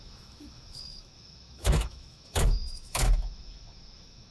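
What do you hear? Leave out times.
Pickup truck doors opening and slamming shut as two men get out: four sharp knocks.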